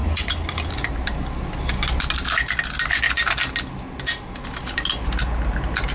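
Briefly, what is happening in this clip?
Small die-cast metal toy ambulances clicking and clinking against each other as they are picked up and handled out of a cardboard box: a long run of irregular sharp taps.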